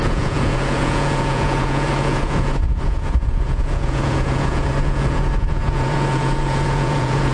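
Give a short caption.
A 2004 Freightliner FL80's Cummins ISC diesel runs steadily while the hydraulic hoist raises the dump body.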